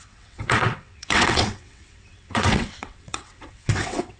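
Handling noise from a phone held close: four short thumps and rubs as it is moved about.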